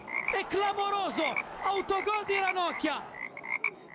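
Frogs croaking: a quick, steady run of short high-pitched chirps, with two spells of louder, longer croaks that rise and fall in pitch, starting about half a second and two seconds in.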